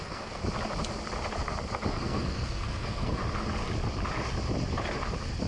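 Wind buffeting the microphone as a Cube Reaction hardtail mountain bike rolls fast down a dry, stony dirt trail, with tyre rumble and the bike rattling over the bumps. It gets louder about one and a half seconds in.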